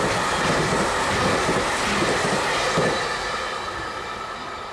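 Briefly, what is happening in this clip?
Container freight train's wagons rolling past at speed, a loud steady rush of wheels on rail with a few wheel clacks.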